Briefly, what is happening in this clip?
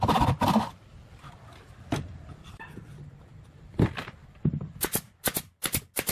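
Handsaw cutting through wood.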